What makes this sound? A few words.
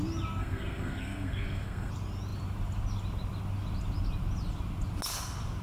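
golf club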